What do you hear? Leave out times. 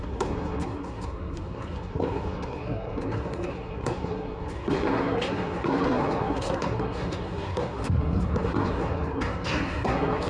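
Tennis ball struck by rackets in a rally on an indoor hard court.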